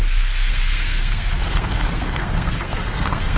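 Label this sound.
bus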